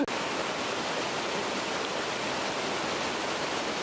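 Rushing water of a rocky stream pouring over riffles: a steady, even rush that sets in abruptly just after the start.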